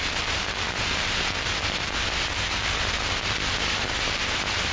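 Steady hiss with a few faint clicks and a low hum, the noise floor of an old film soundtrack; no machine sound stands out.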